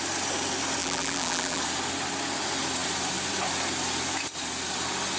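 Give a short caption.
Chainsaw running at high revs while cross-cutting a large log, its pitch sagging slightly under load.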